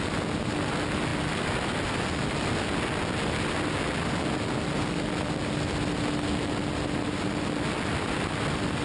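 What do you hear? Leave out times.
Radio-controlled plane in flight, heard from its onboard camera: a loud, steady rush of wind and propeller noise over a steady motor drone that fades out briefly a few times.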